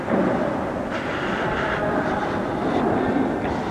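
Steady background noise with no distinct events.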